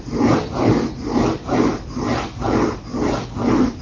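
Coloured pencil rubbing across drawing paper in quick, even back-and-forth strokes, about two a second.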